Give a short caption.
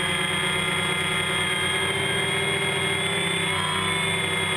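DJI Phantom quadcopter's four electric motors and propellers whining steadily in flight, heard up close from the camera mounted on the drone. The pitch shifts slightly a couple of times as it manoeuvres.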